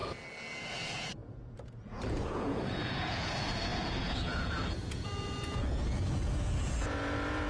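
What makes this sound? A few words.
jet aircraft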